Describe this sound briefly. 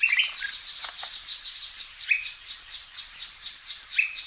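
Brown-crested flycatcher calling.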